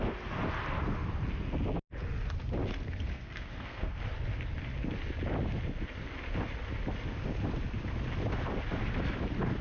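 Wind buffeting the microphone of a camera riding along on a mountain bike, with many small knocks and rattles throughout. The sound cuts out completely for an instant about one and a half seconds in.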